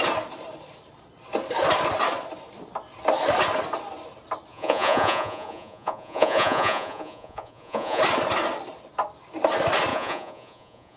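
Recoil starter of the compressor's Honda engine pulled eight times in a row, about every one and a half seconds: each pull is a rasping rush of the rope and the engine turning over without catching, a no-start.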